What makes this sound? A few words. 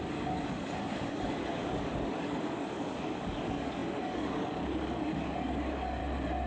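level crossing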